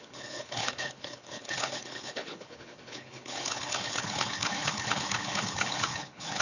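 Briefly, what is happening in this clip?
Juki 1508 walking-foot industrial sewing machine stitching through vegetable-tanned leather, clicking stitch by stitch.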